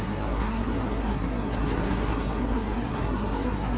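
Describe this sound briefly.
A heavy diesel engine running steadily at a constant pitch.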